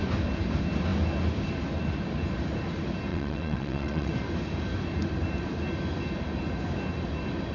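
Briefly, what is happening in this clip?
Freight train of tank cars rolling past: a steady low rumble of wheels on rail, with a thin steady high tone over it.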